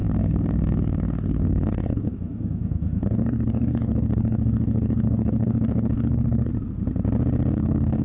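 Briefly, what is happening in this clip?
Triumph Scrambler 1200 XC's 1200 cc parallel-twin engine running under way, recorded raw from the bike.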